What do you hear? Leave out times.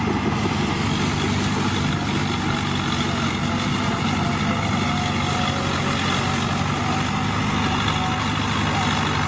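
Heavy diesel engines of a tipping dump truck and crawler bulldozers running steadily.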